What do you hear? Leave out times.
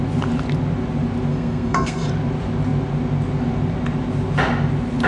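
A metal spoon clinking against a ceramic serving plate several times as food is spooned onto it, over a steady low hum.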